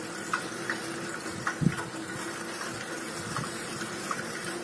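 Bicycle rolling along asphalt: a steady hiss of tyres and passing air, with a few light clicks and rattles and one knock about one and a half seconds in.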